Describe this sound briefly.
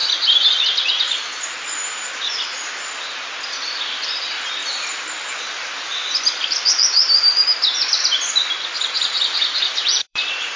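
Several birds chirping and trilling over a steady hiss, with short calls and quick trills coming thick and fast.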